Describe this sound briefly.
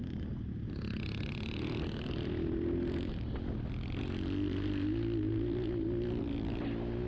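Apollo RXF 150 pit bike's single-cylinder four-stroke engine being ridden, its pitch rising and falling again and again as the throttle opens and closes, with several short bursts of rushing noise and a loose clatter over it.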